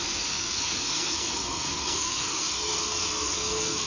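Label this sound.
hose spray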